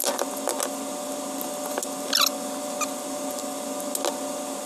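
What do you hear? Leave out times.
Plastic laptop battery pack casing being pried apart with pliers: a string of sharp cracks and snaps.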